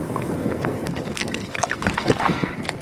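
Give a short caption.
Wet tidal-flat mud squelching and sloshing as a person works through it on hands and knees, with many small sharp pops and clicks over a steady rush of wind on the microphone.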